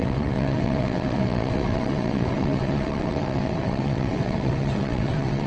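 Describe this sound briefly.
Gornergrat rack-railway electric train running on the track, a loud steady noise with a thin steady whine over it.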